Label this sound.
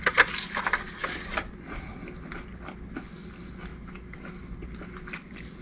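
crab shell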